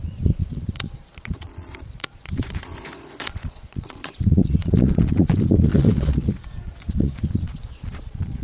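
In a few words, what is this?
wind noise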